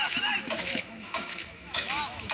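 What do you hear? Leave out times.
Voices calling and shouting across an outdoor football pitch, in short scattered calls, with a few sharp knocks.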